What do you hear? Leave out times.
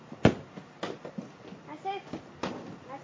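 A soccer ball kicked hard outdoors.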